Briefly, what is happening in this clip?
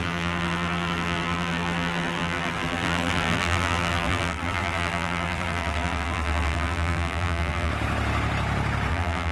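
Massey Ferguson 135 tractor engine running steadily while it tows a drag harrow across grass.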